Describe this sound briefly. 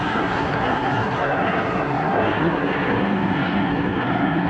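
Boeing 737-300 airliner's CFM56 turbofan engines on approach, touchdown and rollout.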